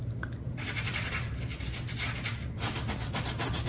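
Paintbrush scrubbing acrylic paint onto a canvas: rapid back-and-forth scratchy strokes that start about a second in and keep going.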